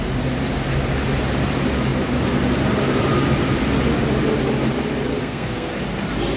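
Steady rain on a corrugated metal roof: an even, unbroken rushing hiss.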